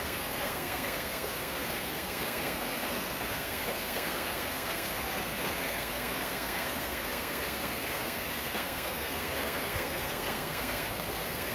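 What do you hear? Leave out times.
Steady rain falling on a corrugated zinc roof and clay tiles, an even dense hiss with no let-up.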